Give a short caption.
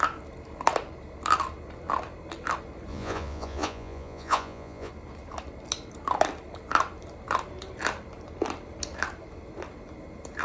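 A person biting and chewing hard, brittle white sticks close to the microphone.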